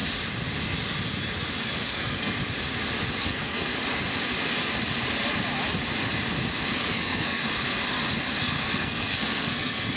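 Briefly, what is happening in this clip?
Twin model jet turbines of a Skymaster A-10 RC jet running at idle while it taxis: a rushing blast with a high whine that wavers slightly in pitch.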